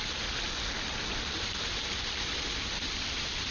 dresden, prager str, sputnik fountain
seventies sculpture fountain in form of a sputnik
soundmap d: social ambiences/ in & outdoor topographic field recordings
parger straße, 17 June